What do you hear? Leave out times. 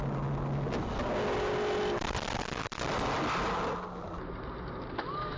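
Car driving noise picked up by a dashcam: a steady rush of road and engine noise.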